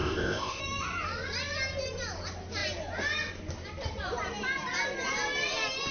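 Young children playing: high-pitched voices chattering and calling out, with a few rising and falling squeals. A low steady hum runs underneath and stops about four seconds in.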